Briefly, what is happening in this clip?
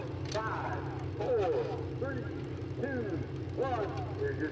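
Several demolition derby car engines idling together at the line-up, a steady low hum, with the voices of a crowd chattering and calling over it.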